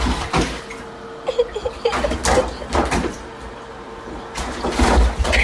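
Irregular knocks, thuds and scrapes of a cat scrambling and pouncing about in an empty bathtub, in several short flurries over a faint steady hum.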